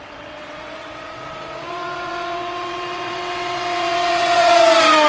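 LR-1 Racing Devil electric RC racing plane's motor and propeller whining at high speed. The pitch steps up about two seconds in, the whine grows louder, and near the end it peaks and falls in pitch as the plane flies past.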